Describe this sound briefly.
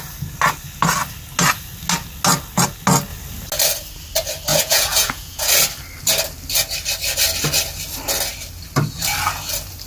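A metal slotted spoon knocking and scraping against a large shallow metal pan of cooked vegetables as the food is stirred and scooped out.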